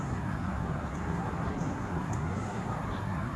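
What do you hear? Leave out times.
Outdoor ambience.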